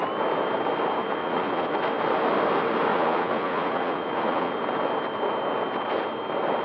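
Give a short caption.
Onboard sound of a radio-controlled model aircraft in flight.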